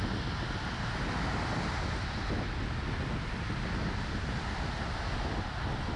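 Wind buffeting the microphone with a steady low rumble, over the wash of breaking surf.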